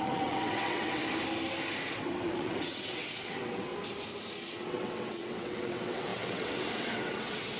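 JR West 223 series Special Rapid electric train pulling out of the platform. The traction motor whine climbs in pitch as it gathers speed, over a steady high wheel squeal and rumble from the passing cars.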